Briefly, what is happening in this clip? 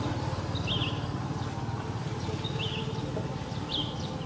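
Outdoor ambience of birds chirping.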